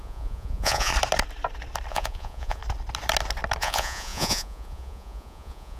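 Plastic chicken-wire mesh crackling and scraping against a rubber tyre as it is pulled and worked into place: a dense run of sharp clicks and crackles that stops about four and a half seconds in.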